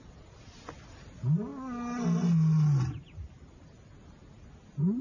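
Male lion roaring: one long roar about one and a half seconds in that rises and then falls in pitch, and a second roar starting near the end. These are territorial roars, announcing to neighbouring lions that he holds the area.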